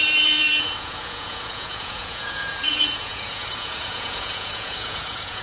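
A vehicle horn blares with one steady pitch for about a second, then a shorter toot about two and a half seconds in, over the steady running of a motorcycle engine and street traffic.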